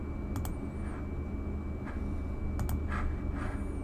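Computer mouse clicking: two quick pairs of sharp clicks about two seconds apart, over a faint steady electrical hum.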